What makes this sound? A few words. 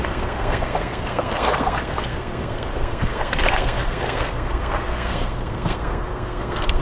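wind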